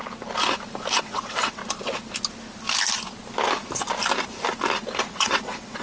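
Two people biting into and chewing raw whole carrots: a run of irregular crisp crunches, the loudest about two and a half seconds in.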